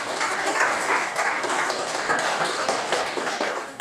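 Audience applauding, many hands clapping at once, fading near the end.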